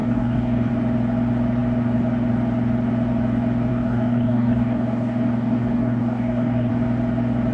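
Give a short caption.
A steady mechanical hum from a small motor or appliance, a few low held tones over a faint hiss, unchanging throughout.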